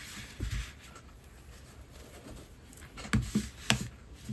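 Hands smoothing a crocheted yarn piece flat on a wooden tabletop: a faint brushing at first, then a few light taps and knocks between three and four and a half seconds in.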